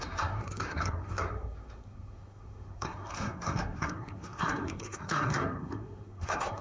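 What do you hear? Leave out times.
Mechanical handling noises: a string of irregular knocks, clicks and rattles.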